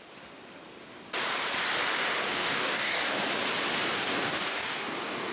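Sea surf washing onto a pebble beach, a steady rush of water. It is softer at first, then much louder and closer from about a second in.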